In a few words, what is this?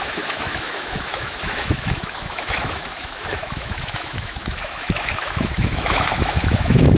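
waves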